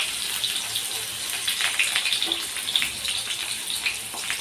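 Sliced onion frying in hot oil in a kadai, freshly added: a steady sizzle with many small crackles and pops.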